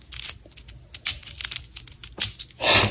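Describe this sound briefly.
Tiny GAN speed cube turned in the fingers.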